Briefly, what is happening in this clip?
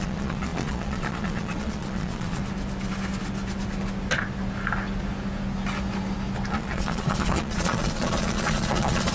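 Small bristle brush scrubbing a small metal speedometer bracket in a pan of cleaning liquid: a faint, rapid, uneven scratching, over a steady low hum.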